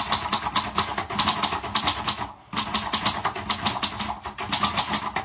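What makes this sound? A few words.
keyboard typing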